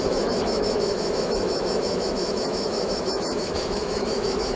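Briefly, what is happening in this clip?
Honeybee colony humming steadily from the open hive, with bees on the exposed frames. A steady high-pitched insect trill runs in the background.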